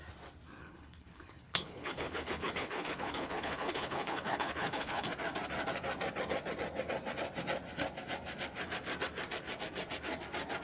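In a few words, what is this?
butane torch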